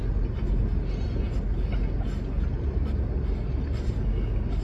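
Steady low rumble of a parked car's idling engine heard inside the cabin, with faint scattered small clicks of chewing.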